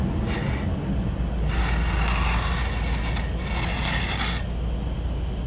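Scratching sounds from an unseen source, rasping against a surface in three bouts: a short one near the start, a longer one lasting over a second, and a third shortly after.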